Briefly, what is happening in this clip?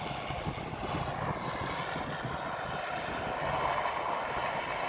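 HM Coastguard AW189 search-and-rescue helicopter hovering and flying low over the sea.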